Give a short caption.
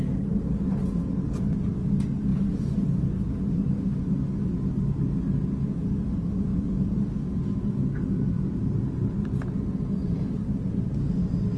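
Steady low rumble of commercial kitchen equipment running, with occasional light clicks and knocks as food is handled and packed.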